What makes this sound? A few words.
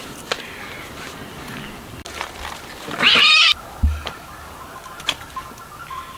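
animal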